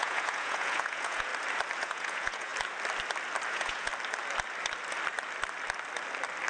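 A large audience applauding: a dense, steady clatter of many hands clapping.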